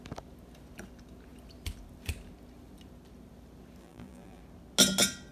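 A few soft clicks and small handling noises, then a loud clatter of a hard container being handled about four and a half seconds in, ringing briefly, with a second knock just after.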